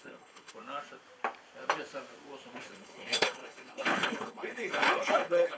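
Tableware clinking at a dinner table: a few sharp clinks of cutlery, plates or glasses, with men's voices talking over it in the second half.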